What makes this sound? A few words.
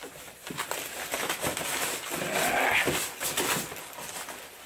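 packing peanuts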